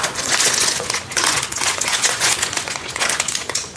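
Wrapping material crinkling and rustling as it is handled, with many small irregular ticks.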